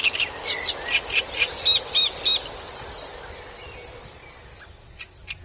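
Great reed warbler singing: a rapid run of harsh, chattering notes ending in three loud, evenly repeated notes, stopping about two and a half seconds in.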